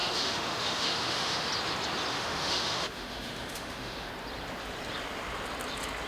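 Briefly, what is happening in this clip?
Outdoor rural ambience.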